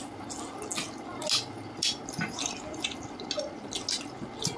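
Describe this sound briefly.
Close-miked mealtime eating sounds: wet chewing and mouth smacks with fingers squishing rice and curry. The result is an irregular run of short, sharp clicks and pops over a faint steady hum.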